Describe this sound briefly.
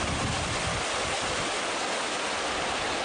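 Mountain stream rushing down a steep rock slab.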